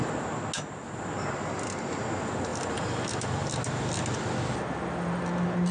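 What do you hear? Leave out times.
Socket ratchet working a bolt on a truck's Bendix AD-9 air dryer purge valve.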